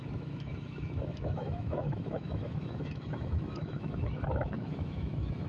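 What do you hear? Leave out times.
Honda motorcycle engine running steadily as the bike rides along, with wind buffeting the microphone.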